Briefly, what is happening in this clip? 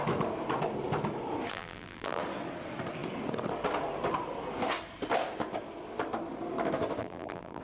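Skateboard wheels rolling on concrete, with sharp clacks of the board popping and landing several times.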